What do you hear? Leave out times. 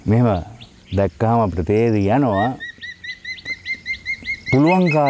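A bird calling.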